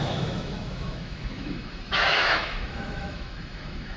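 A short breathy hiss lasting about half a second, about two seconds in, over a faint steady background.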